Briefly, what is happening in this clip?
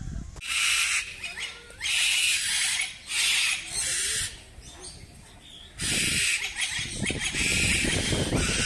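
Parrots squawking.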